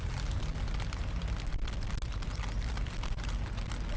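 Wind buffeting the microphone as a loud, steady low rumble, with rain spattering as many small taps on top.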